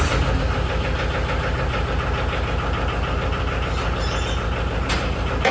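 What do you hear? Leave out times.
Bobcat 743B skid steer's engine running.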